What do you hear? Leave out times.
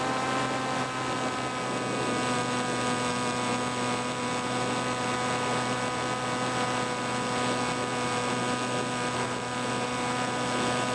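Motor and propeller of an FPV flying wing in flight, heard from the camera on board: a steady whine over a rushing hiss.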